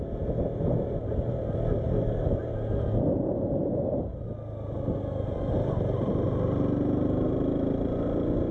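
KTM RC 125's single-cylinder four-stroke engine running as the motorcycle rides along at low speed. The engine note drops briefly about four seconds in, then holds steady again.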